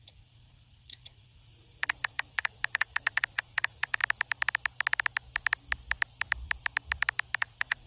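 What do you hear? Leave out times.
Phone keyboard typing clicks as a message is typed out letter by letter.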